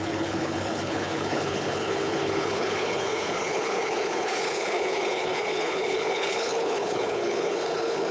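Electric drive motors, gearboxes and tracks of 1/16-scale RC tanks running: a steady grinding whine with a rasping rattle.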